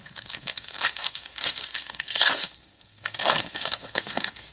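Foil wrapper of a Topps Star Wars trading-card pack crinkling and being torn open: a run of crackling rustles, loudest about two and a half seconds in, dying away near the end.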